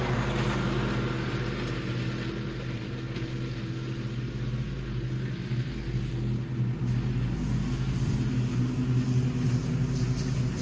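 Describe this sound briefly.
Zero-turn riding mower's engine running steadily with the blades cutting through leaves.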